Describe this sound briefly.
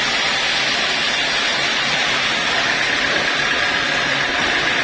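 Sawmill saw cutting lengthwise through an acacia log on the carriage: a steady hiss of the blade in the wood over the running machine.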